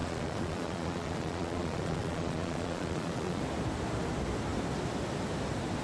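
Heavy rain and rushing floodwater making a steady, unbroken hiss of water.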